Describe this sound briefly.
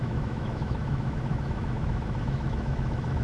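Small fishing boat's motor running with a steady low hum, and a few faint high chirps over it.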